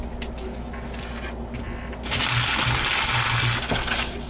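Plastic wrapping crinkling and crumpling in the hands for about a second and a half, starting a little past halfway, after a few faint clicks from trading cards being handled.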